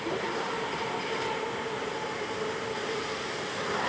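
Running noise heard from inside a moving electric commuter train: a steady rumble of wheels on rail with a steady hum. About four seconds in it swells as another train passes close alongside on the next track.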